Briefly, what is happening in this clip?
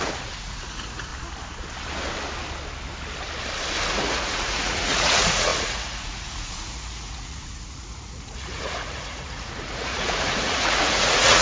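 Small waves lapping and washing onto a sandy beach.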